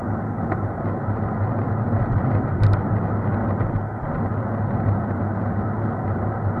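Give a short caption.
Steady road noise of riding along an asphalt road, picked up by a camera mounted on the vehicle.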